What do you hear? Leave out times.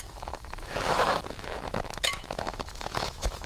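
Metal camp dishes clinking as a steel plate and spoon are handled and set down.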